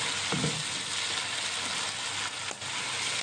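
Chopped vegetables and egg sizzling in a hot nonstick wok with a steady frying hiss, stirred by a wooden spatula, just after soy sauce and chili sauce have gone in.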